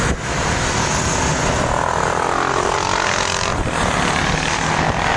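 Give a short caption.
A large group of motorcycles riding together on a road. Their engines run with tones that rise and fall as the riders change speed, over a steady low rumble of traffic.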